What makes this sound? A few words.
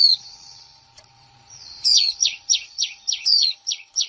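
white-eye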